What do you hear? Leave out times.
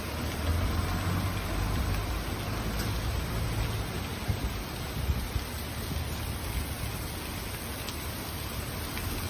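Torrential rain pouring onto a flooded street, a steady dense hiss.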